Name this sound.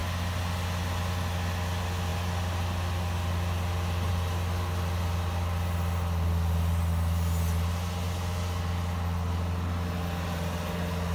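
skid-steer loader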